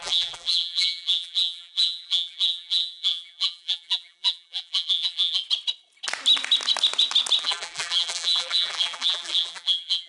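A young chick peeping rapidly, with short high peeps about three a second and a brief break just past halfway.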